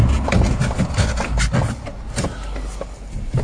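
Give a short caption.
Plastic knocks and clicks as a double-DIN head unit and its surround trim are pressed back into a Honda Civic Type R FN2's dashboard.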